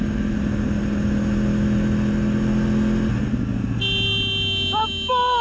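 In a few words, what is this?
car horn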